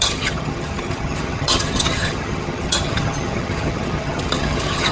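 A utensil scraping and clinking against a ceramic mixing bowl as coleslaw is stirred and tossed, with a few sharp clinks a second or so apart.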